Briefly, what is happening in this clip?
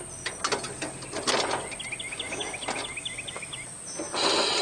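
Coffee being made in an aluminum camp coffee pot: a metal spoon scraping and clinking against the pot as grounds are scooped in, a bag rustling as more is poured, and pouring into the pot.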